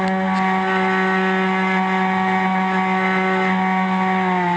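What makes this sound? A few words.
model aircraft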